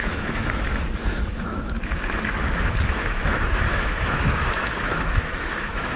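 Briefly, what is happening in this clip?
Mountain bike rolling along a dirt trail covered in dry leaves.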